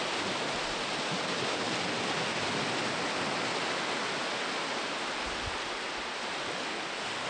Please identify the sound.
Soundscapes > Nature
SeaShore Wave 2
nature, sea, seashore